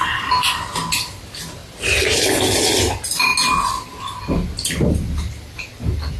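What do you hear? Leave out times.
Metal spoons clicking and scraping against ceramic soup bowls as two people eat.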